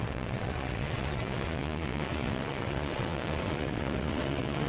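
Steady engine-like mechanical drone with a constant hiss, holding an even level throughout.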